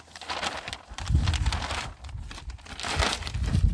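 Large clear plastic sheet crinkling and rustling as it is pulled and stretched over a tent, in irregular bursts, with a low rumble underneath from about a second in.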